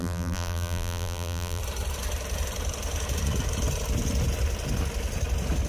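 Ford 4600 tractor's engine idling steadily.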